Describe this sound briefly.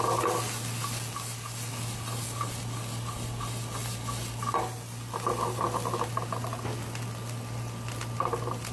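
Diced bacon, onion and green pepper sizzling in a small frying pan over a gas flame, with a utensil stirring and scraping the food and now and then knocking against the pan.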